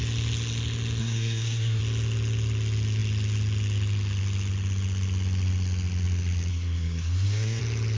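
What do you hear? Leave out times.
Antique tractor engine working hard under the load of a pulling sled.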